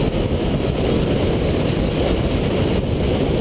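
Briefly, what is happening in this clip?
A car driving at speed through an autocross course, heard through a hood-mounted camera's microphone: a steady rush of wind buffeting the microphone, with engine and road noise underneath.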